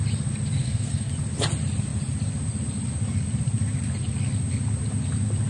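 Outdoor background noise: a steady low rumble with one sharp click about one and a half seconds in.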